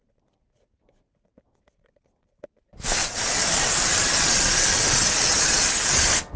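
Compressed-air blow nozzle blasting, blowing debris off a workbench: a loud steady hiss starting about two and a half seconds in and lasting about three and a half seconds, then, after a brief break, a second shorter blast.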